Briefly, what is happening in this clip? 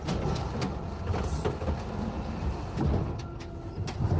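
Automated side-loader garbage truck collecting curbside bins: the diesel engine revs and the hydraulic arm whines as it lifts and dumps the bins.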